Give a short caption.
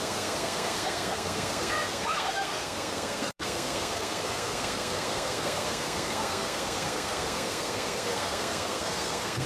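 River water rushing steadily over a rocky ledge in the creek bed, a continuous hiss.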